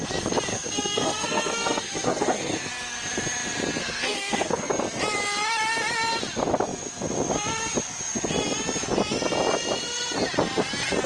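Small, high-revving motor of a radio-controlled model, its pitch rising and falling again and again as the throttle is worked, with a thin high whine held steady above it.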